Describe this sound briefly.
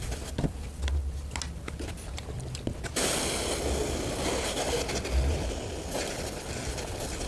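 Hot clothes iron pressed and slid over a wet cloth on wooden strips, steaming the wood to soften it for bending.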